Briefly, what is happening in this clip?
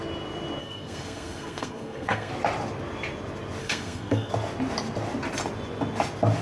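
Dough being rolled out on a round rolling board: irregular knocks and clacks of the board and rolling pin, some of them sharp and loud.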